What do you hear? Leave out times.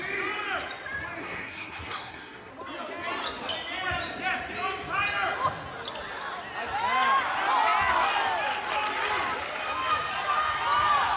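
Basketball game play on a hardwood gym floor: a ball bouncing on the court and sneakers squeaking as players cut and run.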